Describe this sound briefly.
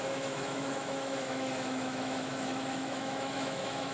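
Tractor-driven single-row forage harvester running steadily while it chops standing maize and blows the chopped silage out through its spout. The sound is a loud, steady droning hum whose pitch wavers slightly up and down.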